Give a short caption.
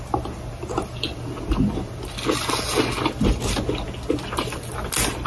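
Close-up chewing of a mouthful of sticky rice with mashed eggplant dip: irregular wet mouth clicks and smacks.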